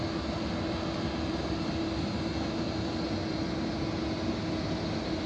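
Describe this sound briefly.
ČD Cargo class 163 electric locomotive running close by.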